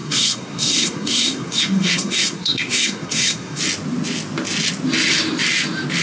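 Merkur 37c slant-bar safety razor scraping through lathered stubble in short, quick strokes, about three a second, during the first shaving pass.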